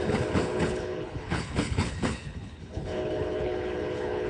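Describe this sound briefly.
Amtrak Silver Star passenger train passing over a railroad diamond crossing.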